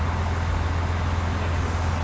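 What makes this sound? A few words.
ratchet wrench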